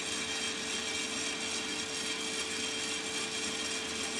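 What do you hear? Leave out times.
Santoker R6 drum coffee roaster running mid-roast: a steady mechanical whir of the drum and fan with beans tumbling inside, over a steady hum. The beans are nearing first crack, and no cracks are heard yet.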